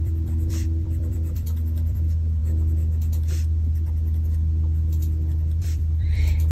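Black colored pencil shading on drawing paper: soft, irregular scratching strokes, over a steady low hum.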